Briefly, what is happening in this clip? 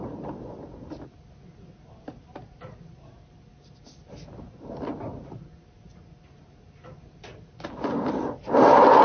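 Paint-pouring turntable spun by hand with a freshly poured acrylic tile on it: faint handling knocks.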